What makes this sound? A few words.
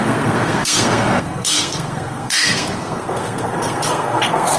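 angle grinder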